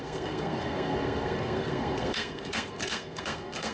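Dry pancake mix being stirred in a plastic bowl, a steady soft scraping, then about two seconds in a run of sharp clicks and crinkles, about three a second, from handling the utensil and the Kool-Aid packets.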